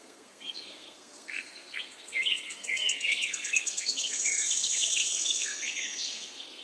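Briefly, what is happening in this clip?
A bird singing long phrases of rapid chirps and trills.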